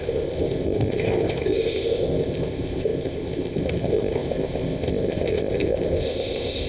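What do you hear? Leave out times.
Scuba regulator breathing heard underwater.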